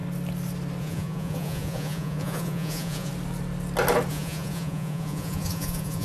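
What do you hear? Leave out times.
Plant leaves being handled.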